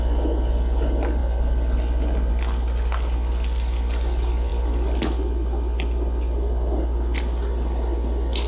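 Soapy water running and dripping from a foaming car-wash brush and its hose, over a steady low hum, with a sharp click about four and a half seconds in.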